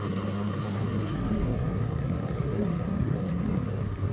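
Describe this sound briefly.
Motorcycle engines running steadily at cruising speed as a column of cruiser and touring bikes rides together, a continuous drone with no revving.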